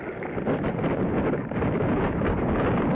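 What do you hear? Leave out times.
Wind buffeting a camera's microphone during a fast downhill ski run, with skis scraping and chattering over packed snow; the loud rumble surges and dips throughout, with many short crackles.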